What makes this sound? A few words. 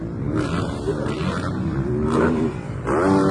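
dirt bike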